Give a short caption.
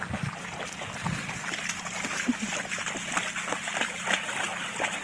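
Several dogs wading through shallow water, their legs making a steady run of small splashes and sloshes.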